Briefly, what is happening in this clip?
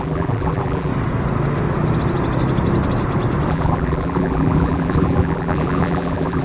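Road traffic rumbling steadily, swelling as vehicles pass, with short, thin, high sunbird chirps repeated throughout.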